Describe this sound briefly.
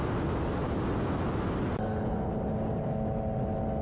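A performance car's engine at full throttle on the highway, under heavy wind rush. It first holds a steady drone.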